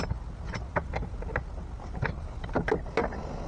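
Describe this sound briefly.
Socket ratchet wrench clicking in runs as the outboard's mounting bolts are tightened back down.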